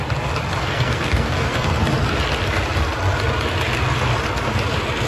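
Heljan Class 25 model diesel locomotive and its coaches rolling past on model railway track: a steady rattling hiss of small wheels on rail with a low rumble underneath.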